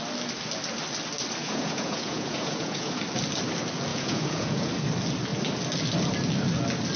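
Heavy monsoon rain pouring steadily, with sharp ticks of drops striking close by. A low rumble of thunder swells through the second half.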